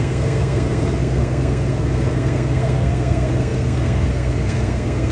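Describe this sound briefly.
Scania truck's diesel engine droning steadily, heard from inside the cab while driving.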